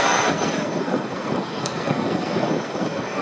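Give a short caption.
An aircraft passing.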